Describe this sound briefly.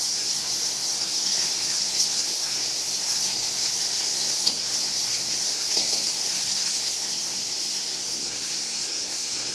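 Bathtub faucet running steadily, a thin stream of water pouring from the spout into the tub.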